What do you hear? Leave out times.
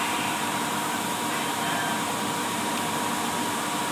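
A steady mechanical hum with a constant high tone over an even hiss, unchanging throughout.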